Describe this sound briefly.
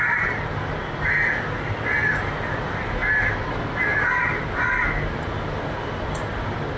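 Crow cawing.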